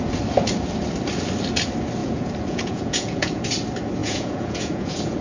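About a dozen soft, irregular scuffing sounds over a quiet, steady background.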